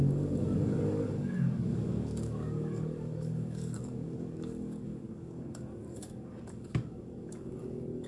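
A child chewing and crunching on krupuk crackers in scattered crisp crackles, over a steady low background drone. There is one sharp knock about seven seconds in.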